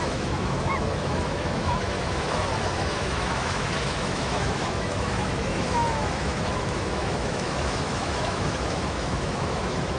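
Steady open-water ambience: water washing, with the low steady hum of boat engines running in the distance.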